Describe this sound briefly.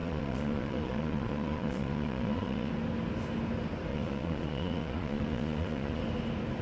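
Interior running noise of a Downtown Line C951 metro train in a tunnel.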